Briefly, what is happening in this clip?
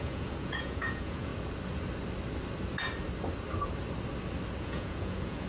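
Metal spatula clinking against a cooking pot and a ceramic plate while a stew is stirred: several light clinks.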